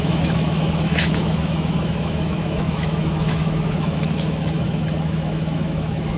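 A motor vehicle engine idling with a steady low hum, with a few faint short high chirps and clicks over it.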